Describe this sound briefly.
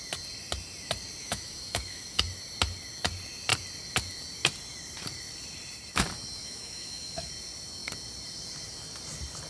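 Night insects, crickets among them, chirring steadily at a high pitch.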